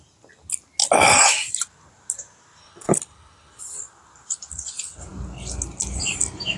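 A person slurps bulanglang vegetable soup from a bowl, with two loud slurps near the start. Then comes close-up eating of fried fish and rice: scattered wet mouth clicks and smacks, turning into steady chewing in the second half.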